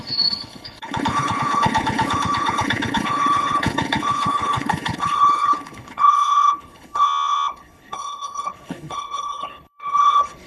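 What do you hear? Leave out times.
A small motor van's engine runs with an even chugging pulse, fading slowly as it moves off.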